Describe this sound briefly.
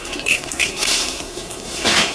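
Capuchin monkey biting and chewing crunchy corn puff cereal: irregular crisp crunches.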